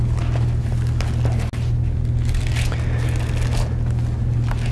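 Bible pages being turned, the paper rustling in short bursts with a few light clicks, over a steady low hum.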